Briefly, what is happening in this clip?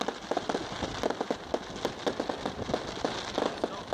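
Aerial fireworks going off in rapid, continuous succession.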